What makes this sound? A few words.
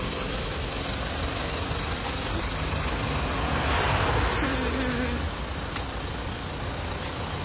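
traffic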